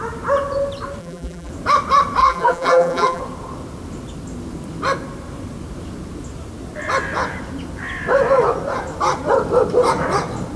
S.G. Bosco Street, Pavia, Italy - barking dogs
dogs barking in the country. a Car passes on the dirt road with puddles.
28 October, 11:15